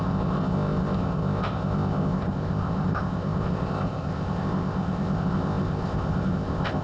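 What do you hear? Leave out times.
Tobu electric commuter train running along the track, heard from the driver's cab: a steady rumble of wheels on rails under a constant low motor hum.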